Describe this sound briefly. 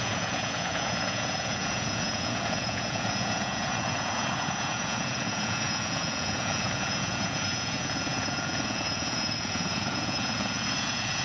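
Erickson S-64 Air-Crane heavy-lift helicopter hovering low as it comes in to land. The big rotor beats rapidly and steadily over a constant high turbine whine.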